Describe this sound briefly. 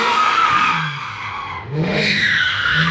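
Dodge Charger doing donuts: its V8 is revved up and down over and over while the spinning rear tyres squeal without a break.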